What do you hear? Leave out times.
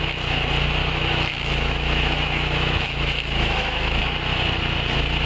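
Alpha 13 hp stump grinder running steadily, its small petrol engine humming while the cutter wheel grinds into a tree stump. A high grinding hiss rides over the engine, with scattered short knocks as the teeth bite the wood.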